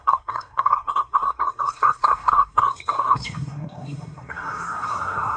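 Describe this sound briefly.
Domestic chickens clucking and cackling in rapid runs of short calls.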